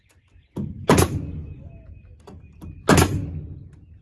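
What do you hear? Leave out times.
Pneumatic staple gun firing staples through hardware cloth into a wooden frame.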